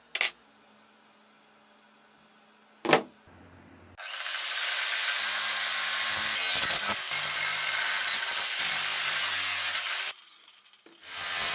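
Two sharp metal knocks, then a power tool working on steel with a loud, steady hiss for about six seconds. It stops for about a second and starts again near the end.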